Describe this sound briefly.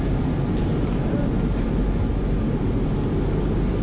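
ETR 460 Frecciabianca electric train standing at the platform, its onboard equipment running with a loud, steady hum and whine.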